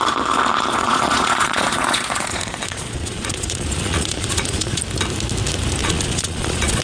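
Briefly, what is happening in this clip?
Kitchen clinks and stirring as a frothy hot drink is made in a ceramic mug: scattered light ticks and clinks.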